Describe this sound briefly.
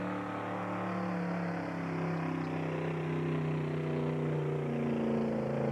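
Square-body crew-cab pickup's engine revving hard at high rpm under the heavy load of a pulling sled.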